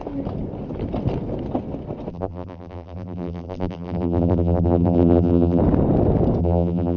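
Kona Stab downhill mountain bike ridden fast down a dirt trail: tyre noise over dirt and roots with rattling and sharp knocks from the bike, and wind on the camera microphone. About halfway in it grows to a louder, steady rush.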